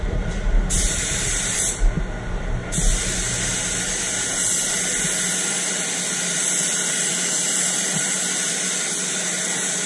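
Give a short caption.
Gravity-fed air spray gun hissing as it sprays white direct-gloss paint, trigger held for long passes with short breaks between them. A steady booth hum runs underneath.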